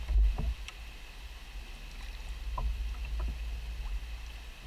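Kayak moving over calm river water: a low steady rumble with a few faint, brief drips and splashes from the paddle.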